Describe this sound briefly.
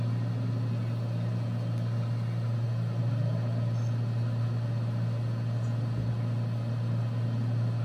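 A steady low hum with a faint even hiss of background noise, unchanging throughout.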